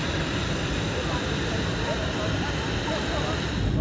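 Steady rushing drone of a jet airliner's cabin, its engines and air system running, with a thin high whine on top. Faint voices of other passengers come through in the middle.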